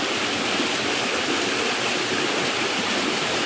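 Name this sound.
stream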